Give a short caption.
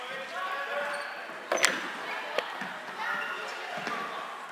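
Players' voices calling out across a reverberant sports hall during floorball play, with knocks of sticks and the plastic ball on the court.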